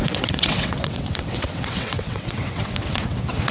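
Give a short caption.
Small campfire of twigs and sticks crackling.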